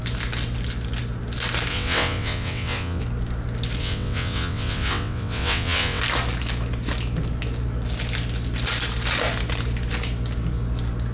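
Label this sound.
foil wrapper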